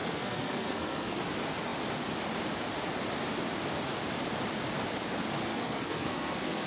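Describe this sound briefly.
Steady rushing of a small waterfall pouring over boulders, close by and unbroken.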